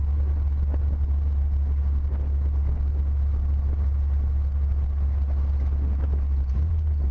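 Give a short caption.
A car engine running steadily with a low drone.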